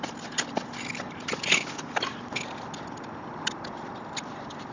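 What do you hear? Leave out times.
Utility knife cutting and trimming a rubber Trim-A-Slab expansion-joint strip: scattered small clicks and scrapes as the blade works the rubber.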